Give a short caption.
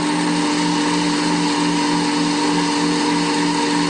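Electric countertop blender running steadily, puréeing boiled spinach.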